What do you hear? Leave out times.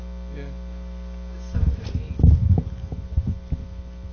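Steady electrical mains hum from the sound system.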